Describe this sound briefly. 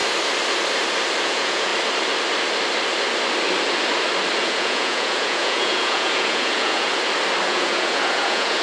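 Steady running noise of a JR West 113 series four-car electric train at the platform.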